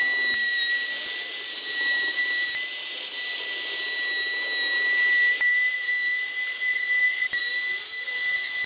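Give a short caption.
Power tool motor running at a steady speed with a strong whine.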